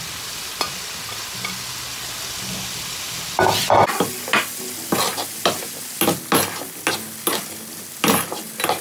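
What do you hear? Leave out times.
Bell pepper strips and minced tofu sizzling faintly in a stainless steel frying pan.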